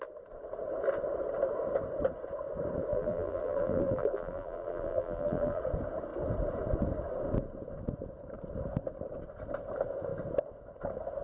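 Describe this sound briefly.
Muffled underwater sound from a camera in a waterproof housing: a steady, dull rushing of water and bubbles, scattered with sharp clicks and knocks.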